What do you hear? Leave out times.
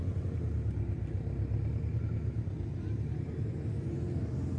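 A line of tuned cars, Subaru Imprezas among them, driving slowly past one after another, their engines and exhausts making a steady low rumble that swells as each car goes by.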